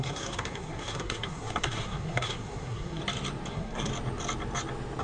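Tailor's shears cutting through kurti fabric along a marked neckline: a run of short irregular snips, several a second, with the blades rasping through the cloth.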